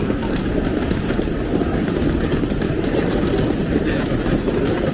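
Steady city street noise, mostly the low running of passing vehicle traffic, with no single event standing out.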